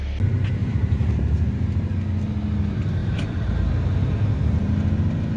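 Engine and road noise inside the cab of a vehicle driving at highway speed: a steady low rumble that starts suddenly about half a second in, after a brief steady low hum.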